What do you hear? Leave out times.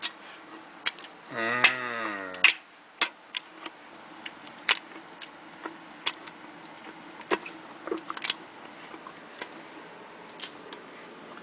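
A hand masher pounding cut strawberries and white peaches in a glass jar: irregular knocks and squishes, with sharper taps where it strikes the glass.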